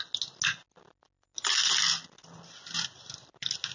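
Soaked tamarind pulp squelching as it is squeezed and mashed by hand in a steel mesh strainer, pressing the juice through into the bowl below. Short wet squishes, the loudest a little under two seconds in.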